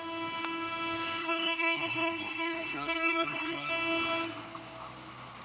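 Electric multiple unit local train's air horn sounding one long steady blast, which cuts off about four seconds in. The train's low running rumble is left under it as it comes on.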